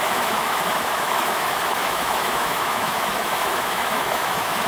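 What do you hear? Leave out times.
Shallow, fast-flowing river rushing over rocks: a steady, unbroken rush of water.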